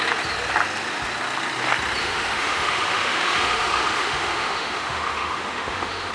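A vehicle engine running steadily, a low hum under outdoor street noise, with a few faint bird chirps.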